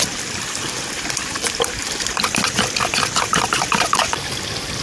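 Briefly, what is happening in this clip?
Steady trickle of a small running stream.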